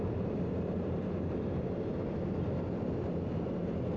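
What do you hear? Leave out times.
Steady riding noise from a scooter cruising at about 45–50 km/h: the engine running evenly under a constant rush of wind and road noise.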